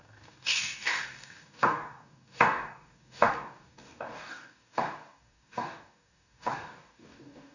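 Handfuls of raw sliced onion and potato pieces dropped into a cast iron skillet: about nine separate soft clattering thuds, roughly one a second.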